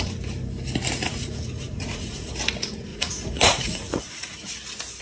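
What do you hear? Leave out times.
Paper money being handled: rustling and crinkling with scattered light clicks and knocks.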